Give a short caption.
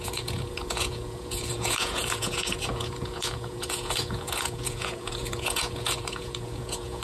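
Origami paper being folded and creased by hand: scattered soft crackles, taps and clicks of the stiff sheet, over a faint steady hum.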